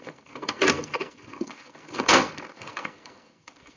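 Sealed lead-acid battery (B.B. HR9-12) being slid into the battery bay of a MinuteMan Pro500E UPS: scraping against the housing, with two loud knocks about one and two seconds in as it is pushed home.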